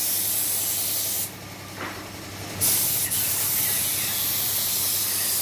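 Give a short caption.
Compressed-air paint spray gun hissing as it sprays paint, in long runs broken by several short pauses where the trigger is let go, over a steady low hum.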